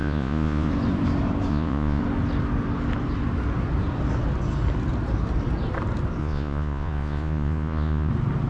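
Steady low rumble of nearby road traffic, with a vehicle engine's hum that settles lower about halfway through.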